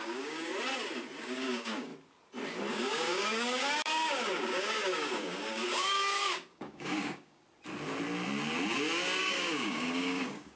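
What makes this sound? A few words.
gliding tones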